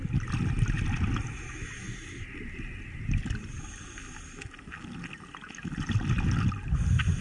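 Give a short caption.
Scuba diver breathing underwater through a regulator.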